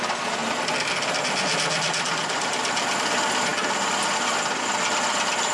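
Atlas Craftsman 12-inch metal lathe running while a 3/4-inch twist drill in the tailstock cuts into a metal workpiece, with the drill chuck slipping and spinning in the tailstock quill. The cutting noise picks up about a second in.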